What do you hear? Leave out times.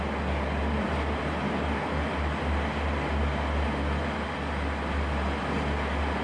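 Inside a Class 142 Pacer diesel railbus on the move.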